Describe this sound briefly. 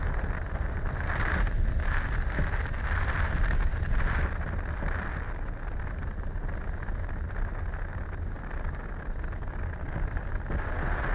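Wind noise on the microphone of a camera mounted on a hang glider's wing in flight: a steady rush of airflow with a low rumble, swelling and easing in gusts.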